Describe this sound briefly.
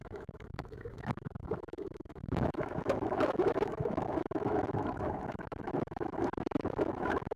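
Waves breaking overhead, heard from underwater.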